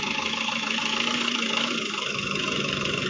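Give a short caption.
Backhoe loader engine running at a steady low speed.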